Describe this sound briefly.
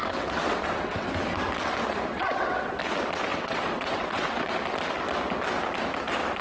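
Dancers' shoes stamping and tapping on a concrete floor in quick, dense footwork.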